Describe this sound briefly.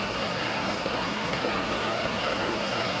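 Steady background hum of idling road traffic: a constant low drone under an even hiss, with no crossing bells ringing and no train passing.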